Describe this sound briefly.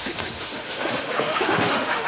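Sitcom studio audience laughing (laugh track).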